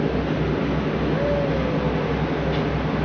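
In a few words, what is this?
ferry engine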